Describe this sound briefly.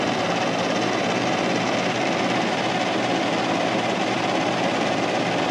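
Manual metal lathe running steadily, with a threading-insert tool cutting the threaded end of a spinning shock shaft.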